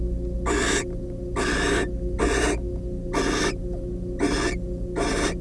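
Barn owl giving a steady series of short hissing, snore-like calls, about one a second, seven in all.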